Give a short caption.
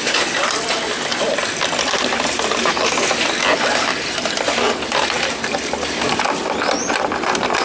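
A hand screwdriver driving a screw into the plastic cabinet of a Toshiba TR 6117 BT CD radio. Scattered small clicks and scrapes come first.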